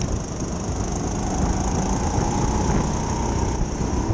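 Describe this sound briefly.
Racing kart's motor running hard during a race.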